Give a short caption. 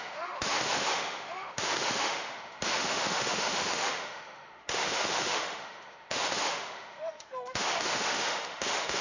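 Tippmann Armory 9mm Gatling gun firing full metal jacket rounds. It fires stop-start: a long burst.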